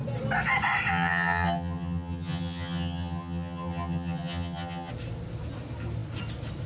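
A rooster crows once, about a second long, beginning about half a second in, over a steady low hum; faint scattered taps follow.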